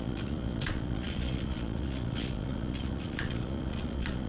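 Hands pressing and smoothing a glitter cardstock layer onto a glued paper cake topper on a cutting mat: three light taps over a steady background hum.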